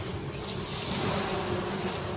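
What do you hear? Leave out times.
A cluster of wild honey bees on their exposed comb, buzzing together in a steady, low hum.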